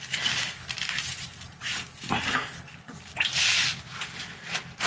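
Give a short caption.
A gloved hand working the oil filter loose under a Toyota Land Cruiser: scattered scrapes, rustles and small clicks, over a low steady hum.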